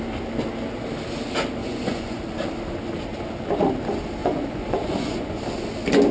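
Scattered light knocks and clicks of hands handling parts and tools, with one louder knock about five and a half seconds in.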